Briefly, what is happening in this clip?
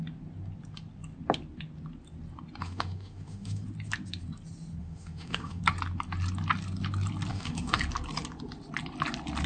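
Silver slime being stirred and folded with a silicone spatula in a plastic bowl, making sticky, squelching clicks.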